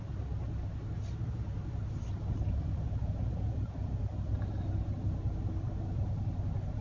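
Steady low rumble of a car's engine and tyres heard from inside the cabin while driving in city traffic.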